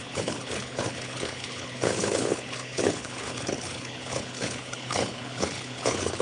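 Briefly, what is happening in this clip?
Electric hand mixer running steadily, its beaters creaming butter and sugar and clattering against a stainless steel bowl.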